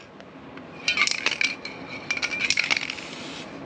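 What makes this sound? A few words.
spray paint can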